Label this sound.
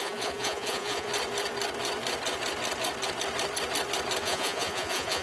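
sewing machine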